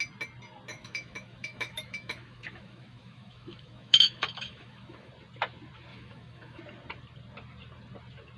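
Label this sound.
spoon and glass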